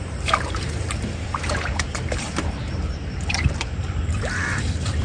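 Water trickling and dripping off a wet fishing net as it is pulled by hand out of the river, with scattered small drips and ticks.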